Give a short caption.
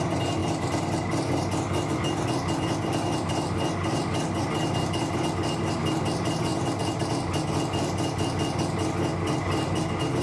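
Saab 93 F's three-cylinder two-stroke engine idling steadily with a rapid, even beat.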